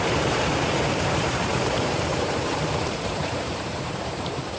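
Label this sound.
stream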